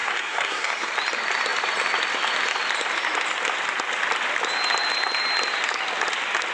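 Audience applauding: a steady mass of hand claps.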